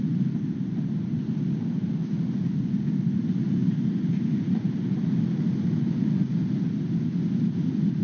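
Steady low rumbling background noise, even and unbroken, such as room or machine noise picked up by an open microphone on a video call.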